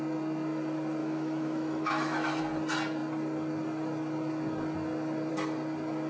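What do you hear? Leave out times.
A steady electrical hum.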